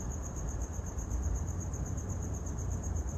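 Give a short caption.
Crickets chirping in a steady, rapidly pulsing high-pitched trill, over a low rumble.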